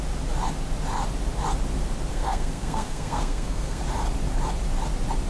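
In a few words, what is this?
paintbrush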